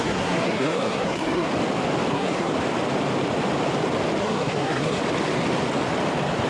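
Shallow mountain stream rushing over rocks in small whitewater cascades: a steady, loud rush of water close by.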